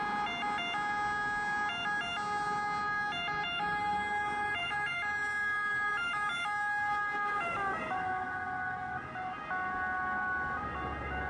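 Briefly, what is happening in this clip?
Two-tone siren of a Fiat Ducato X290 ambulance, switching back and forth between a high and a low note as the ambulance approaches.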